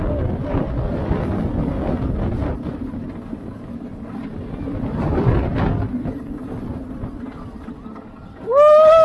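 Wind rushing over the microphone and the rumble of a stand-up surf coaster's train on its track during the ride, swelling about five and a half seconds in. Near the end a rider gives a loud, long yell that rises and then holds for under a second, followed by a few short shouts.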